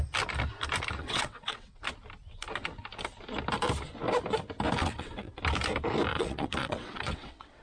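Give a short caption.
Irregular clicks, knocks and rustling of hands working under a pickup's dashboard, handling parts and wiring while fitting a trailer brake controller.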